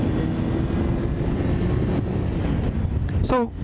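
Yamaha R1 sport bike's inline-four engine running under acceleration at road speed, its note climbing slowly and then dropping away about two seconds in, under heavy wind rush on the microphone.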